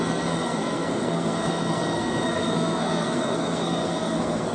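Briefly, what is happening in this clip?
Aircraft turbine engine running.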